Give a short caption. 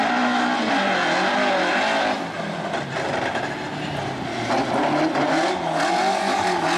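Race car engines run hard under load, their revs climbing and dropping again and again through gear changes and corners.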